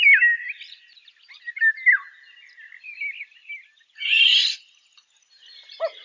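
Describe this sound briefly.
Small birds chirping and trilling, several calls overlapping.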